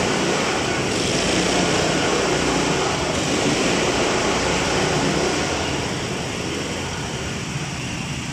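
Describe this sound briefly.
Drift carts running on an indoor track.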